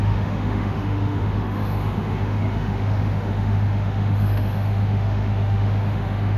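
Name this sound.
boat engine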